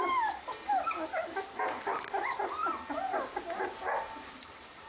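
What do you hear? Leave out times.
Two-week-old Hovawart puppies whimpering and squeaking in many short, high, wavering cries, with a couple of brief lulls.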